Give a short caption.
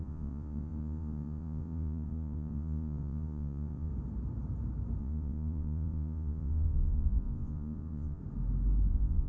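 Car interior driving noise: steady road and engine rumble with a faint steady hum, heard from inside the cabin.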